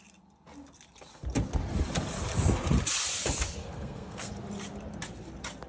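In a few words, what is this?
roll-up door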